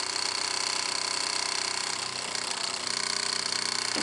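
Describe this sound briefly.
Wilesco D6 model steam engine, a single-acting oscillating-cylinder engine, running fast with a steady rapid mechanical clatter from its piston and flywheel.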